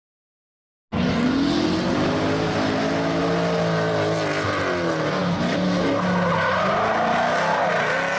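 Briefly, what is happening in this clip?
Drift cars sliding sideways with tyres screeching, their engines revving up and down under changing throttle.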